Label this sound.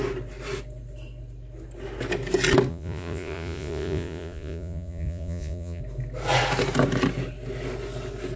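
frost scraping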